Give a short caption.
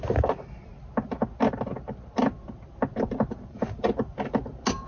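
Irregular sharp clicks, taps and rattles of hand tools, fasteners and plastic trim as hands work under a VW Transporter T5's dashboard on the heater blower resistor fitting.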